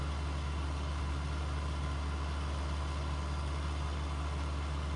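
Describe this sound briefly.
New Holland CX-series combine harvester running steadily at a constant engine speed while its unloading auger pours grain into a truck.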